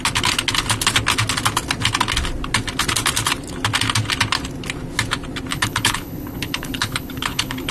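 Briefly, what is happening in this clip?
Fast typing on a computer keyboard: dense runs of key clicks with a few brief pauses.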